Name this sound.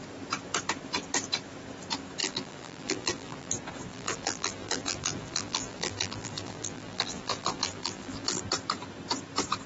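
computer mouse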